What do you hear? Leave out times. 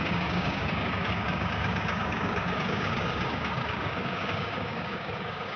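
Engine of a machine van running steadily.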